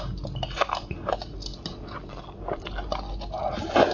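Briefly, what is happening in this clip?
Close-up chewing and crunching of soft shaved cotton ice, with a metal spoon scraping and clinking against the bowl between mouthfuls.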